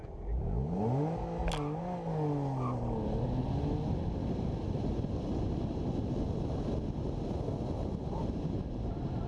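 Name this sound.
car engine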